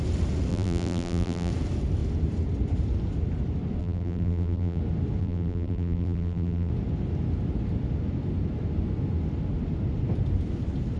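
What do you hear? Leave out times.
Cabin noise of a Boeing 787 Dreamliner on takeoff and initial climb.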